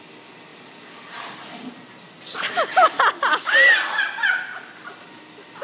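A vacuum cleaner running with a steady hiss through a hose held to a horse's muzzle, then from about two and a half seconds in, loud laughter rising and falling in pitch over the hiss.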